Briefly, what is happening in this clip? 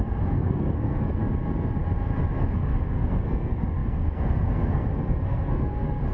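ATV (quad) engine running at a steady cruising pace, its whine drifting slightly up and down in pitch, over a constant low rush of wind and tyres on gravel.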